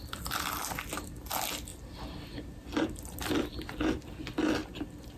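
Biting into a crispy fried chicken sandwich on a soft bun, then chewing: a string of short, irregular crunches.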